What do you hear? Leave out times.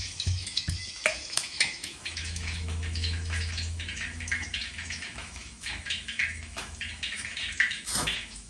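Cooking oil poured in a stream into a metal wok, trickling and splashing, with scattered light knocks and clinks of kitchen work.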